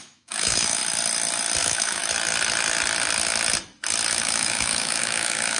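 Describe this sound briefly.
Milwaukee cordless 3/8-inch-drive impact wrench hammering on the axle nut of a Polaris RZR wheel hub in three long bursts with short pauses between, working to break the tight nut loose.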